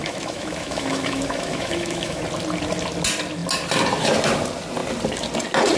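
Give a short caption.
Metal spoon stirring chunks of beef curry in an aluminium pot.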